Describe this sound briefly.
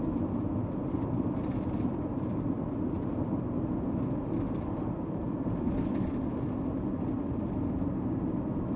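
Steady road and engine noise inside a moving car, a low even rumble of tyres and engine, with a few brief faint swishes along the way.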